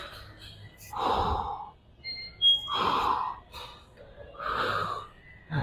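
A man breathing hard through dumbbell front raises: three loud, breathy exhalations about two seconds apart, one with each rep. A short sharp high sound comes just before the second breath.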